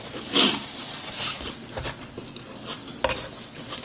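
Close-miked eating and food handling: mouth sounds of chewing and the soft clicks and rustles of hands pulling rotisserie chicken apart on a wooden board, loudest about half a second in.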